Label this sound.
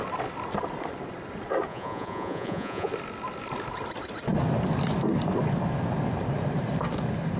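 bush ambience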